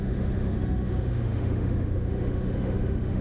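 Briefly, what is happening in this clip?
Car engine running with tyre and road noise: a loud, steady low drone.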